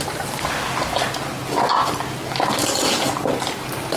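Brown bear cub eating cottage cheese from a bowl with its muzzle in the bowl: chewing and mouth noises in irregular bursts, the loudest about two seconds in.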